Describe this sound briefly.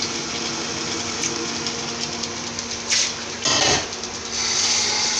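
Raw chicken pieces sizzling in hot oil with fried garlic and onion in a pot.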